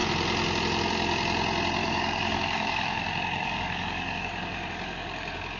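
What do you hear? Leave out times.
Mahindra Yuvo 575 DI XP Plus tractor's four-cylinder diesel engine running steadily as it pulls a trolley away across a field.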